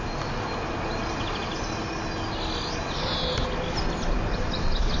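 Small birds chirping in short repeated trills over steady outdoor background noise, with a low rumble swelling up about four seconds in.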